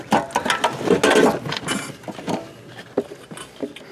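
A plastic wiring-harness plug being worked off a Honda P06 ECU's metal case. There is a cluster of clicks and rattles in the first two seconds, then a few lighter ticks as the connector comes loose.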